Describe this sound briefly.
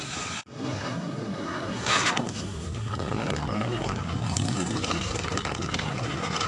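Road noise of light diesel trucks: engine running and tyres on the road, heard from close behind a truck.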